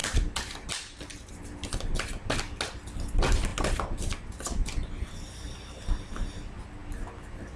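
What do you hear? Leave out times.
Tarot cards being handled.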